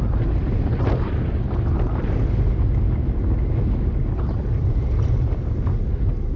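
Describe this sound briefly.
Wind buffeting the microphone of a camera on a moving bicycle, a steady low rumble.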